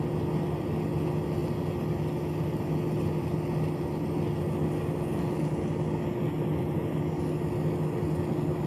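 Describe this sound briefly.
Small 7.2-volt DC motor spinning the plastic fan of a homemade cardboard air conditioner, running at constant speed with a steady hum and whir of air.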